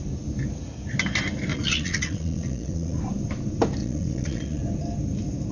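Metal camping cookware clinking: a cluster of light clinks about a second in and one sharper knock near four seconds as a steel cup and pan gripper are handled, over a steady low rush from a gas canister stove burner.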